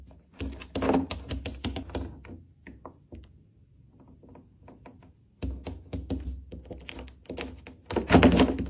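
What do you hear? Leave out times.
Chocolate coating cracking and breaking.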